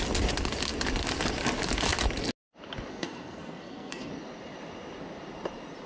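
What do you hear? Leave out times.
Plastic food packet crinkling and crackling as it is handled and opened and oats are poured into a steel pot on a butane camping stove, over a steady low rumble.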